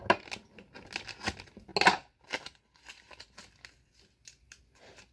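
Blue plastic mailer bag being picked at and torn open by hand: scattered short crinkles and snaps, with a louder rip about one and a half seconds in, then only sparse faint rustles.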